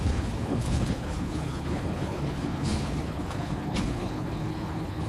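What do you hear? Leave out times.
Scania K230UB Euro 5 bus's rear-mounted five-cylinder diesel heard from inside the passenger cabin.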